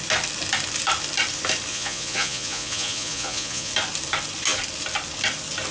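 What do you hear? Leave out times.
A metal spoon stirring and scraping chickpeas around a nonstick wok, in irregular strokes over the steady hiss of the masala frying in oil.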